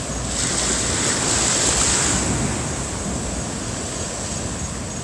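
Ocean surf washing onto the beach: a rush of noise that swells for a couple of seconds and then eases off.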